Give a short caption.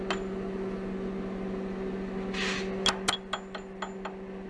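Arc welder humming steadily.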